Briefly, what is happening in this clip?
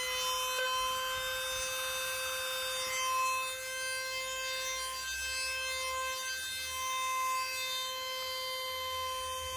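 Power tool motor whining at a steady pitch while grinding or sanding, with a gritty hiss that swells and fades as it works the material.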